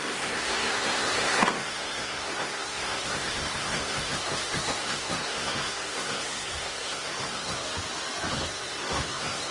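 Anar (flower pot) ground fountain firework hissing steadily as it sprays sparks, with one sharp click a little under one and a half seconds in.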